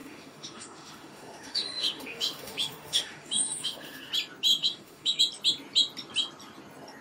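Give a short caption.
Small songbirds chirping: scattered short, high chirps.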